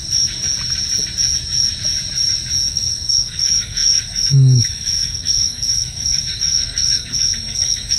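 Night-time insect chorus: a high, steady tone pulsing about three times a second over a fainter fast buzz. A brief low voice-like sound comes once, about four and a half seconds in.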